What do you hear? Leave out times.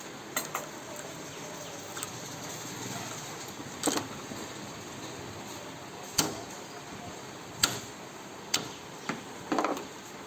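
Workshop hand-tool work: about a dozen sharp knocks and clanks at irregular intervals, some ringing briefly, over a steady background noise.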